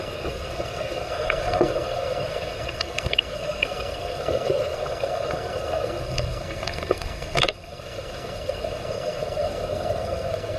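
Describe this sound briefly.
Underwater noise heard through a GoPro Hero3+ in its waterproof housing: a steady, muffled wash of sea water, broken by a few sharp clicks or knocks.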